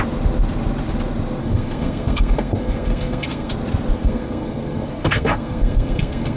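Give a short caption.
Billiard balls clacking.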